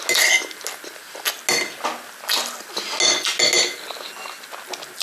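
Metal teaspoon clinking and scraping against a small dish of strawberry jam as it is scooped out. The sharp taps come in a loose series, with a tight cluster of them from about three seconds in.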